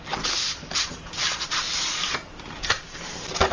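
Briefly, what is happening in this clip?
Long white cardboard packaging box being slid open and handled: a run of rubbing, scraping swishes of cardboard on cardboard with a few light clicks.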